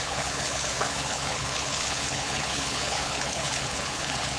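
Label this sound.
siren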